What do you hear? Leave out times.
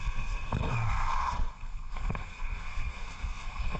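Mountain bike descending rough dirt singletrack: steady tyre and wind noise with frequent knocks and rattles as the bike goes over roots and bumps, and a faint wavering high whine.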